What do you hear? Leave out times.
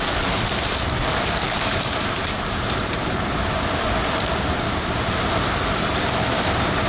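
A heavy hailstorm: a dense, steady clatter of hailstones falling with gusting wind, growing louder and softer in waves.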